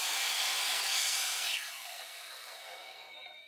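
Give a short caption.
Electric miter saw blade running through a thick roll of seamless paper.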